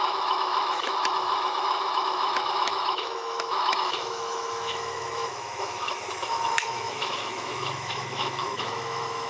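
Whirring of a Huina RC dump truck's small electric motors and gearing as it inches forward and raises its tipper bed. The whir changes and drops in level about three and a half seconds in.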